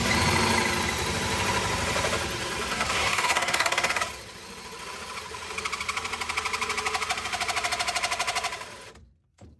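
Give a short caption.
Power drill running a dull hole saw through a powder-coated panel, starting from a pre-drilled pilot hole.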